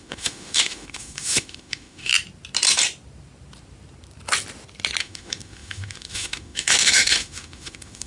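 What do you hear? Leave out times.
Glossy slime stretched, folded and pressed by hand, crackling and popping in bunches of sharp clicks.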